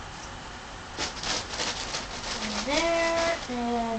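A person's voice making wordless drawn-out tones: a note slides up and is held briefly, then a lower note follows near the end. Before it there is about a second and a half of scratchy noise.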